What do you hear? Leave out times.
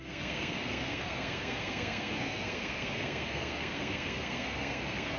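Steady rush of falling and flowing water from Tegenungan waterfall and the river below it, an even hiss strongest in its upper middle range.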